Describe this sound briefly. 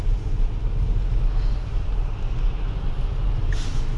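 Steady road and tyre noise heard inside a Tesla electric car's cabin as it drives along a rain-wet highway.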